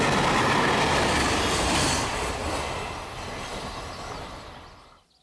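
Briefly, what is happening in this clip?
Container freight train wagons running past close by: a loud, steady rumble and clatter of wheels on rail. It fades as the last wagons go by.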